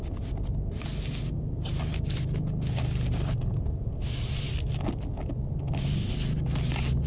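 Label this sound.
wrapping paper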